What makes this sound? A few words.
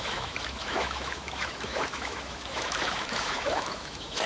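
dog swimming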